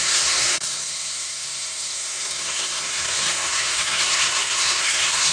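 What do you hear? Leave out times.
Angle grinder running with an abrasive disc against a steel blade, grinding and sanding down its surface; a steady high motor whine with the rasp of the disc on the metal.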